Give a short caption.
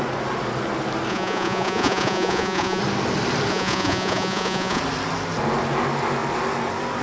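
Dirt-track race cars running laps at speed, several loud engines at once making a steady, continuous drone.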